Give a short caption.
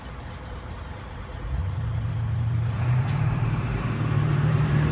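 A road vehicle passing close by.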